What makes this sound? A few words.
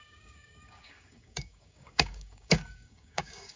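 cleaver chopping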